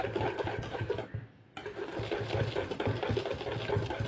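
Wire whisk beating thin cake batter in a stainless steel bowl, clicking rapidly against the metal sides. It breaks off for about half a second a little after a second in.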